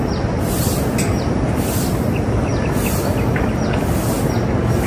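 Outdoor city ambience: a steady low rumble, with birds chirping and a soft swish repeating about once a second from a long broom sweeping the pavement.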